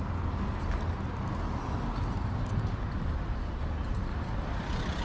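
Town street ambience: a steady low rumble of road traffic, with no clear single event standing out.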